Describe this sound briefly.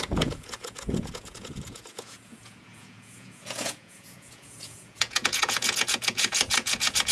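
Hand ratchet clicking rapidly in two long runs while bolts are run down on a car's radiator support, after a few knocks of parts being set in place.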